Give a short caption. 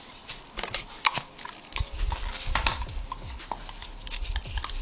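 Hands working on cardboard fireworks tubes, punching fuse holes and pushing fuses in, giving irregular small clicks and taps.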